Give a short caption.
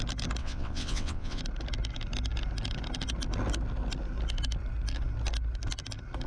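Mountain bike rolling fast down a rough dirt singletrack, heard from a camera mounted on the bike or rider: a steady low rumble with constant irregular rattling and clacking from the bike jolting over the trail.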